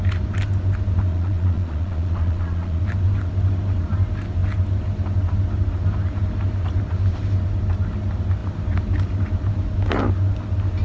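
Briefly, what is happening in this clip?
A white rabbit chewing a carrot, faint crunching clicks scattered through, over a steady low hum.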